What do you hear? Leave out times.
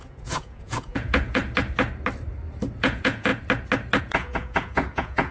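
Knife chopping fresh parsley on a wooden cutting board.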